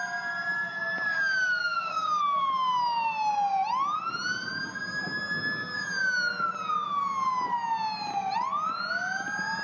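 Siren wailing in slow cycles: each one climbs quickly, then slides slowly down for about four seconds, with new climbs about three and a half seconds in and again near the end. A second, fainter siren wails beneath it, slightly out of step.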